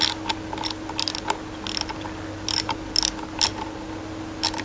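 A small ratchet clicking in short spells, every half second or so, as a T30 Torx bit turns out a motorcycle's clutch lever pivot pin.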